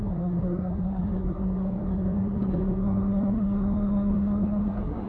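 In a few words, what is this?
car engine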